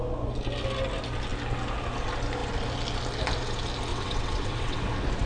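Thenkuzhal dough pressed into hot oil, sizzling and bubbling as it starts to fry. The sizzle comes in about half a second in and builds, with a light click about three and a half seconds in.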